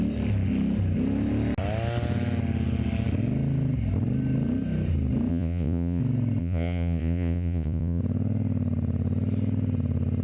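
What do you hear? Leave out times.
ATV engine running close under the rider, its pitch rising and falling with the throttle as the quad is ridden.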